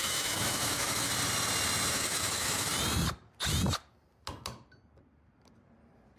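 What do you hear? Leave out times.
Power drill boring small clean-out holes through a wooden track plate with a paddle bit.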